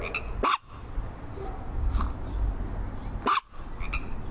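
Chihuahua barking: two sharp single barks, about three seconds apart.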